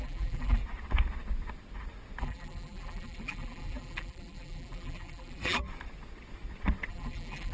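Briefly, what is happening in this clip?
Mountain bike riding over a rocky dirt singletrack: tyres rolling over dirt and rock with irregular rattles and knocks from the bike, over a low rumble.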